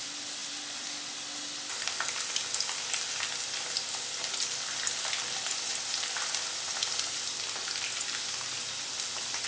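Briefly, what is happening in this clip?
Onion fritters (pakoras) deep-frying in hot oil in a non-stick wok.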